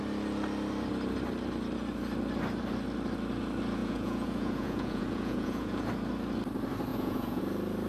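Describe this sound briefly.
A vehicle's engine running as it drives through mud, its revs rising and falling.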